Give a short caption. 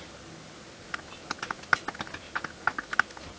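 A blade scraping and cutting through a copper track on a TV power-supply circuit board, cutting the track to isolate an optocoupler pin.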